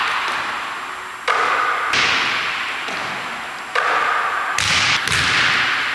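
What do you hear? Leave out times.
A basketball bouncing on a hardwood gym floor during repeated jump shots.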